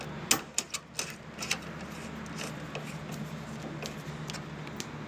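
Sharp metallic clicks and light rattling of a screwdriver and wire terminals being handled at an air-conditioner unit's power terminal block, with a cluster of clicks about half a second in and fainter ticks after, over a steady low hum. The wiring is being reconnected with two supply phases swapped to cure a reversed-phase fault.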